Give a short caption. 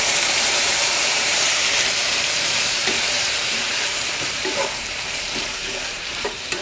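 Steak bites and mushrooms sizzling in a hot frying pan.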